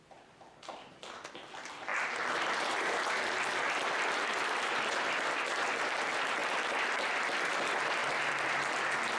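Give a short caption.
Audience applause.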